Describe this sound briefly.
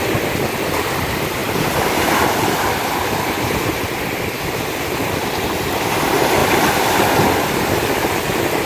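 Sea surf.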